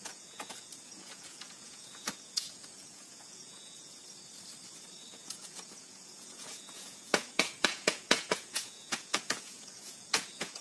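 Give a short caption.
Split bamboo strips clacking and knocking as they are handled and worked into a woven bamboo wall panel.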